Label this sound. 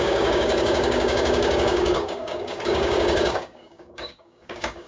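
sewing machine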